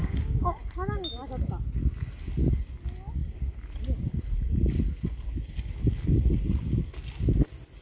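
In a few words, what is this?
wind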